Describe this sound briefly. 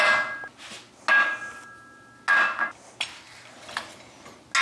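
Mild-steel storage pins clanking and ringing as gear is hung on them.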